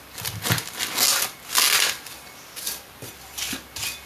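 Roll of plastic cling film being handled: a few short, faint rustles and crinkles, the loudest about two seconds in.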